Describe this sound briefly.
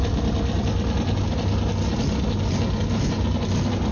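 Big V8 in a mud bog buggy running at a steady idle through open tube headers, a loud, deep rumble.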